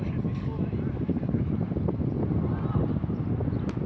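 Distant, indistinct voices over a steady rumble of wind on the microphone, with a single sharp knock near the end.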